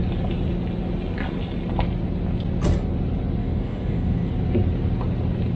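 Pickup truck engine running steadily at low speed as it tows a small vintage travel trailer, a low even hum. A few faint short ticks, with one sharp click about three seconds in.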